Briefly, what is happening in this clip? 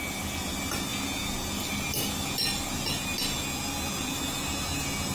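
A metal fork clinking against a plate, about six short, light clinks spaced unevenly. A steady low hum runs underneath.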